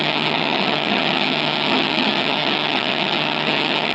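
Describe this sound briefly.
Steady roar of Sogi Falls, the Sendai River pouring over wide rock ledges and churning through rapids.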